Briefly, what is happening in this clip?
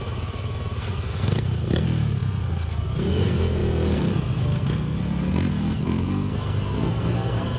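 Enduro motorcycle engine running while being ridden, its revs rising and falling, with a few short knocks over the top.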